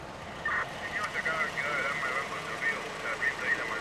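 A car engine running as it pulls up, with a higher wavering, warbling sound coming and going over it from about a second in.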